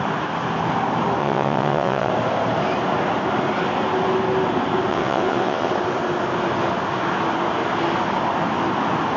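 Airbus A330 jet engines running at low power as the airliner taxis, a steady rushing noise with a faint humming tone under it.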